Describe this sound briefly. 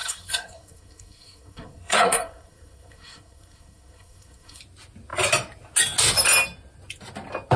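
Stainless steel cookware clanking at a kitchen sink: a short pour of water into a saucepan.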